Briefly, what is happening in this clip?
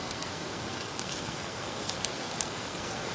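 Wood campfire crackling, with sharp pops and snaps now and then, over the steady rush of a mountain creek.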